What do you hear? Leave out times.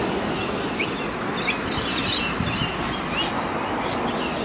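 Many small birds chirping and twittering, with quick sharp calls, at a low level.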